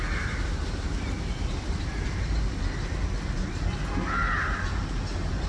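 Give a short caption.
Crows cawing over a steady low outdoor rumble.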